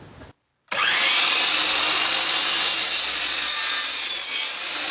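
Hercules sliding compound miter saw cutting a small block of wood. The blade spins up about a second in, runs steadily through the cut, then winds down near the end.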